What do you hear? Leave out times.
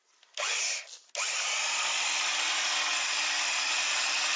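A trowel scrapes and knocks in a metal bucket as water and dry cement mix are stirred.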